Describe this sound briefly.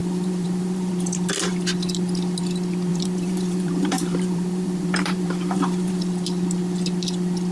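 Scattered small clicks and taps of pliers and small metal tools working on wiring and a circuit board.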